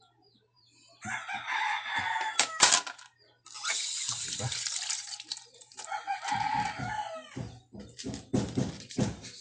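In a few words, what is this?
rooster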